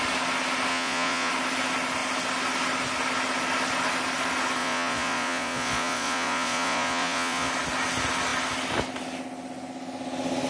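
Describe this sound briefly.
A belt-driven two-cylinder piston air compressor runs steadily under a plasma cutter's torch.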